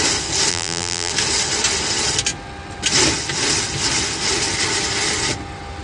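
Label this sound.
trim wheel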